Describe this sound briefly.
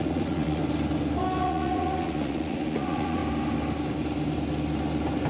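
Alsthom diesel-electric locomotive no. 4218 working hard under acceleration, its engine giving a loud, steady drone heard from the cab side.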